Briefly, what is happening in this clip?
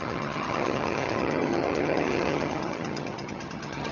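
Road traffic passing on a city street.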